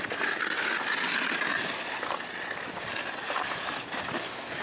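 A sled being dragged over a thin layer of snow on pavement, scraping and crunching, with the crunch of footsteps in snow. It is loudest about a second in.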